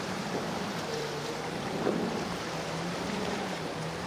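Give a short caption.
Outboard engines of powerboats running through an inlet over surf, with waves and wind.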